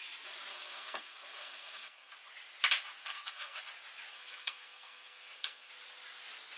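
Paintbrush bristles swishing finish across the end grain of a wooden log, a steady high hiss that stops abruptly about two seconds in. Then light clicks and knocks as a lamp cord and socket are handled and set against the wood inside the hollow log.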